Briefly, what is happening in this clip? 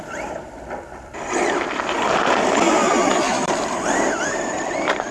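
Traxxas Slash VXL 2WD RC truck drifting on loose gravel: its brushless electric motor whines up and down in pitch with each throttle burst while the tires scrabble and spray gravel. The sound comes in two long passes.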